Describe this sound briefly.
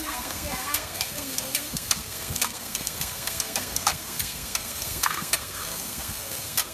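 Egg fried rice being stir-fried on a large flat griddle with two metal spatulas: repeated sharp clacks and scrapes of metal on the griddle over a steady sizzle.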